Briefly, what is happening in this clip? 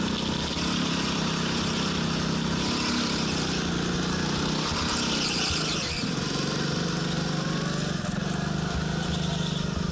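Go-kart engine running hard from on board the kart, its pitch rising and falling over and over as it accelerates and eases off around the lap.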